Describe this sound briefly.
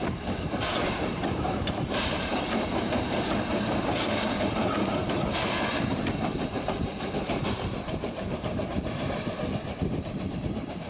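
The Coffee Pot steam motor coach pulling away from a standstill.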